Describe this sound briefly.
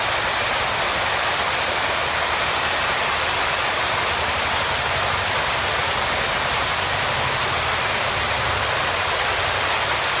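Rain water curtain running: a steady sheet of water droplets falling into a swimming pool, a continuous even splashing hiss.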